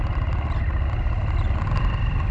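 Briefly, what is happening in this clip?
Motorcycle engine running at low speed on a rough dirt road, picked up from the bike itself, rising and falling with the throttle, with a few brief knocks.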